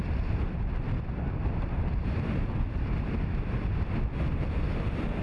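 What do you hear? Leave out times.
Wind buffeting the microphone: a loud, steady low rumble without a break.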